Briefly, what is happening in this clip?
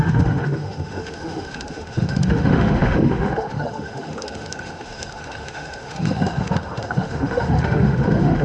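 Scuba diver breathing through a regulator underwater: each exhalation releases a rushing burst of bubbles.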